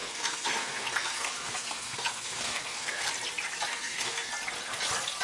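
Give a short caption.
Chicken wings crackling and sizzling in hot oil in an electric countertop deep fryer: a dense, steady crackle.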